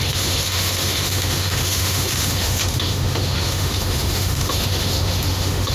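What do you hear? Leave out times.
Egg and greens sizzling in a hot carbon-steel wok over a gas burner while a metal wok spatula stirs and scrapes.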